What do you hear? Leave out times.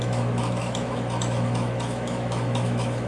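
Metal spatula stirring melted soft plastic in a glass measuring cup: two spells of quick light clicks and scrapes against the glass. Under it, the steady, slowly pulsing hum of a workshop ventilation fan.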